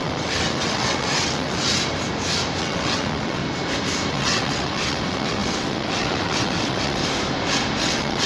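Paint rollers on long poles rasping across a ceiling in repeated irregular strokes, about one or two a second, starting about half a second in, over a steady background rumble.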